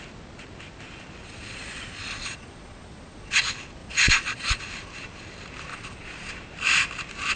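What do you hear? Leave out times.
Irregular scraping and rubbing sounds.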